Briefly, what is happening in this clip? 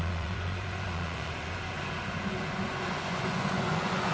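Old red electric railcar approaching on a single-track branch line.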